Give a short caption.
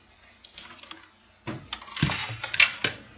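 Rustling and small clicks of folded paper as a 3D origami butterfly made of paper units is handled and its wings are pinched. The noises come in short clusters.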